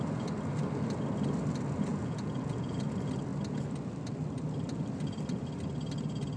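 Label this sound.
car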